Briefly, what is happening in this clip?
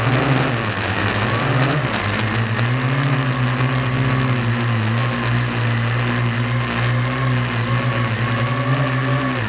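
Parrot AR.Drone 1.0 quadcopter's four motors and propellers whirring in flight, heard close up from a camera mounted on the drone itself. The pitch keeps rising and falling a little as the motors change speed to hold and steer the drone.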